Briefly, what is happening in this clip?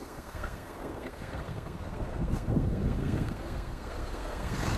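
Wind rushing and buffeting over an action camera's microphone while skiing downhill, with the hiss of skis sliding on packed snow.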